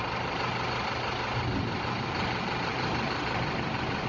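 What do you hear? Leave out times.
City buses and road traffic on a wet avenue.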